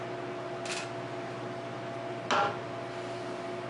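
A small tubing cutter on 3/8-inch copper pipe being handled and clamped: a faint scrape about a second in, then one sharp metallic clack with a short ring, over a steady background hum.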